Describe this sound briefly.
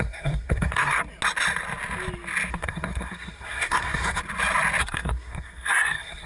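Wind gusting over the microphone of a harness-mounted camera, with rustling and knocks from the paragliding harness, buckles and lines being handled, in irregular bursts.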